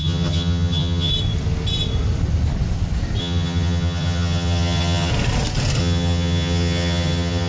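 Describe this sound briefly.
Roadside street-stall ambience: a steady low rumble, with a few light metal clinks and knocks from utensils at the dosa griddle.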